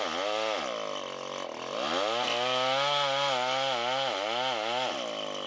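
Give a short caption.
Stihl 070 two-stroke chainsaw running at full throttle as it cuts through a large tree trunk.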